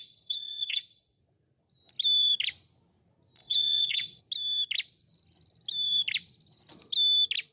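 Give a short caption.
Ashy tailorbird (prenjak kepala merah) calling.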